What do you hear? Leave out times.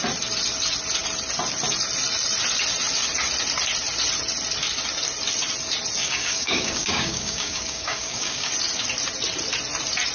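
Banana batter fritters (bolinhos de chuva) deep-frying in hot oil in an aluminium pot: a steady, high hiss full of fine crackles. A few louder clicks stand out.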